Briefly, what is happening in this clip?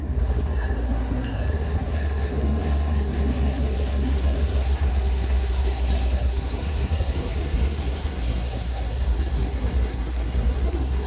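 BNSF freight trains passing close.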